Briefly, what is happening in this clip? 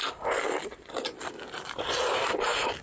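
Someone eating sauced fried chicken: crunching the fried coating, tearing the meat and chewing wetly with the mouth open, with many sharp crackles and clicks.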